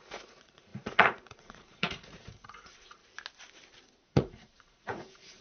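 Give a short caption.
Gloved hands handling and opening a small zippered pouch close to the microphone.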